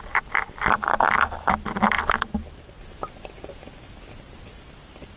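A run of rapid, irregular knocks and rattles, heard underwater through the camera housing, lasting about three seconds and then stopping, with a few faint clicks after.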